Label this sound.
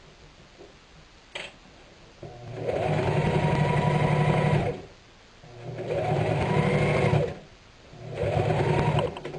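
sewing machine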